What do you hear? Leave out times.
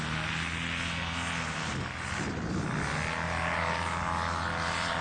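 Paramotor engines and propellers running: a steady low drone.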